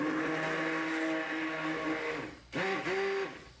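Epica stick blender running in a tub of soap-making oils: a long burst of steady motor whine with churning liquid, then a short second burst about three seconds in whose pitch dips and comes back up before it winds down. It is really powerful.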